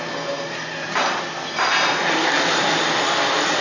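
Metal fork and spoon scraping and clinking against ceramic plates of saucy noodles, with two short scrapes a little past a second in and just before two seconds, over a steady background hum.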